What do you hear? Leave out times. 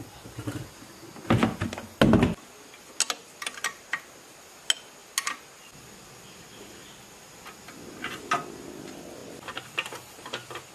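A heavy metal engine-and-pump unit is set down and shifted on a wooden table.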